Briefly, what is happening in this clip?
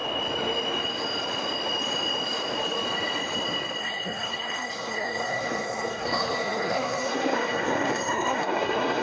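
Pullman-Standard R46 subway train rounding a curve on departure, its steel wheels squealing against the rails over a steady rumble. The squeal is several high tones that start and stop at different times, shifting in pitch as the cars pass through the curve.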